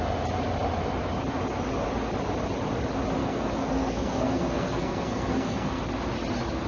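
Guangzhou Metro Line 14 train running at speed on elevated track, heard from inside the car: a steady rumble of wheels on rail with a faint motor whine.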